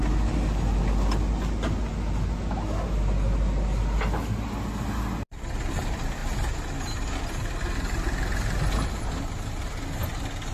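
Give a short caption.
Diesel machinery running steadily while soil is dumped.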